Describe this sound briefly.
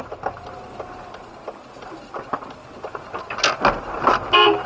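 Car cabin road and engine noise fading as the car slows down.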